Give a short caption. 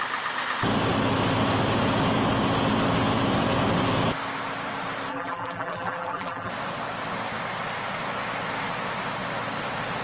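Scania V8 diesel snowblower running hard as it clears snow, heard in several cuts from inside the cab and from outside.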